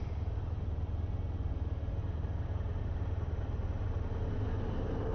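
Combine harvester's diesel engine driving past, over a steady low rumble, and growing louder near the end as the machine comes alongside.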